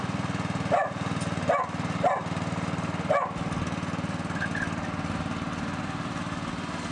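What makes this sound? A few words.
dog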